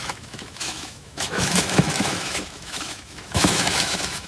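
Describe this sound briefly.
Hands rummaging through a cardboard box full of foam packing peanuts, with irregular rustling and crinkling of the peanuts and of clear plastic bags as the packed items are shifted and pulled out, broken by short pauses.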